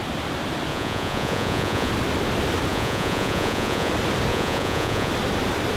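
Creek water rushing down a small rocky waterfall into a pool, a steady roar of whitewater.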